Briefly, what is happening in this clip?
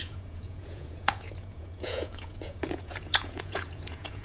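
Close-miked chewing and wet mouth sounds of someone eating sausage and noodles.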